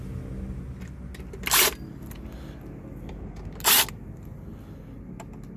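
A driver loosening the small screws on a car radio's plastic housing: two short, loud bursts of noise about two seconds apart, with faint ticks between them.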